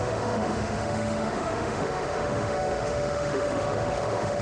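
Steady machine hum with a constant low drone and a higher steady tone, unchanging throughout.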